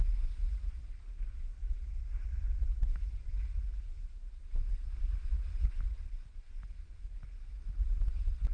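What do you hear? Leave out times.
Wind buffeting a GoPro action camera's microphone while it rides down a ski slope: a low rumble that swells and dips throughout.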